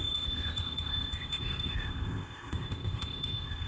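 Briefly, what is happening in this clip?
Wind buffeting and road rumble on a GoPro microphone mounted on a moving bicycle. Over it runs a thin steady high whine with quick groups of sharp ticks, and a few faint gliding calls.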